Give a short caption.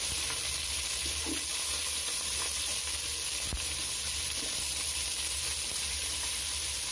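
Sliced onions frying in hot sesame oil and ghee with whole spices in an aluminium pot: a steady sizzle.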